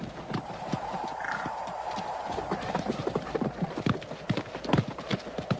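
Bison hooves and wolf paws thudding and scuffling on turf as the bison wheels and charges at the wolves: many quick, irregular thumps.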